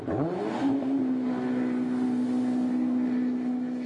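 An engine revving up, its pitch climbing quickly over the first second, then held at a steady high rev before starting to fade near the end.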